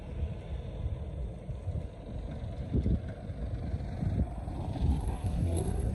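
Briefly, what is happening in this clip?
A pickup truck drives slowly past on a rutted dirt track.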